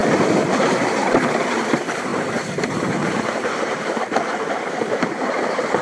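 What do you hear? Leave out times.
Alpine slide sled running down its track: a steady rushing rumble with frequent sharp clacks and knocks.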